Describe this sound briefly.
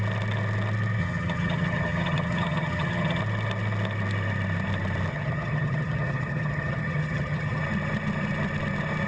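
Motorcycle engine running hard at track speed, heard from a mount on the bike.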